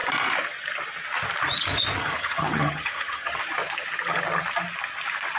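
Breaded potato croquettes deep-frying in a pan of hot oil: a steady sizzle full of small crackling pops, with a louder burst of sizzling right at the start.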